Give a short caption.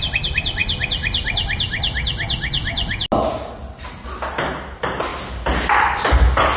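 Doubles table tennis rallies: the plastic ball clicking off paddles and the table in quick, irregular strokes, with players' voices between points.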